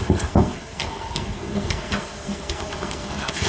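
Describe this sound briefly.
Red fox cubs pawing and scratching at a glass door: irregular soft taps and scrapes on the glass.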